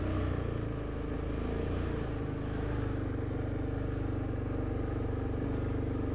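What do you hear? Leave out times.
Four-wheeler (ATV) engine running steadily as the quad is ridden along a muddy dirt trail.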